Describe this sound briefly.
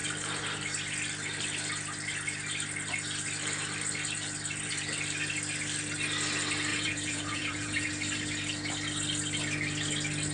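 Aquarium filter running: a steady low hum with a constant trickle of water over it.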